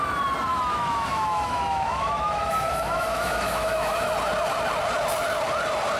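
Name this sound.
siren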